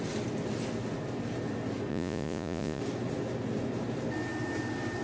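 Steady low mechanical drone of a ship's machinery and ventilation. A faint, thin, steady high tone joins about four seconds in.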